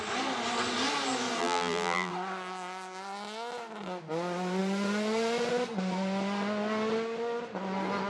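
Rally car engine at high revs, accelerating hard. Its pitch climbs and drops back sharply with each gear change, four times in a row.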